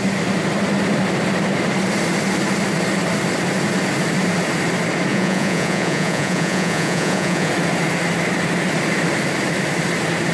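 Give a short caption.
Cabin running noise of an E4 series double-deck Shinkansen at speed: a steady rushing rumble.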